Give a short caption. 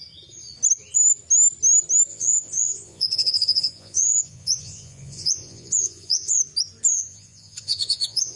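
Male Van Hasselt's sunbird (kolibri ninja) singing without pause. It is a dense stream of sharp, high-pitched chirps broken by fast rattling trills.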